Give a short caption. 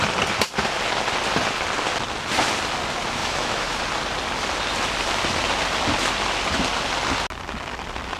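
Heavy rain pelting a tent, a dense steady hiss with a few scattered light knocks.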